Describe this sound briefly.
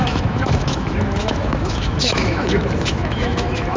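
Tennis balls struck by rackets and bouncing on a hard court during doubles rallies: sharp pops at irregular intervals.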